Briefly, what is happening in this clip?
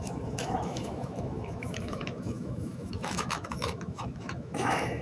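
Plastic nine-pocket trading-card binder sheet being turned: a series of faint crinkles and clicks.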